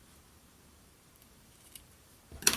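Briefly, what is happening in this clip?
Scissors and a satin ribbon handled on a wooden tabletop.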